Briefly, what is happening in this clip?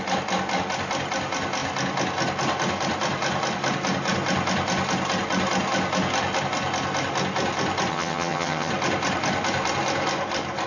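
HIGHTEX 72008 extra heavy-duty programmable pattern sewing machine stitching webbing straps onto canvas.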